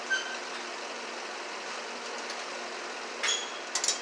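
A steady machine hum, with a brief high beep about a third of a second in and a short clatter near the end.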